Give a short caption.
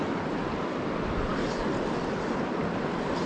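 River water flowing, a steady even noise with no break.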